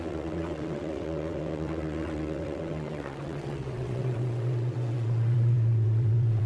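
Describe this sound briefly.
Motorboat engine running steadily under way, with wind and water noise.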